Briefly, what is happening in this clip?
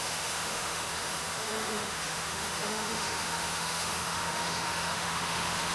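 A low, steady droning hum that slowly grows louder, with small birds chirping faintly over it.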